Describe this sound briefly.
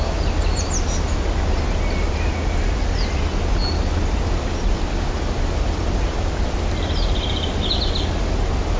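Outdoor ambience: a steady low rumble with faint, scattered bird chirps.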